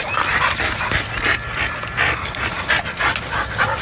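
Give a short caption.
Dogs whimpering briefly and panting, amid many short clicks and rustles of movement.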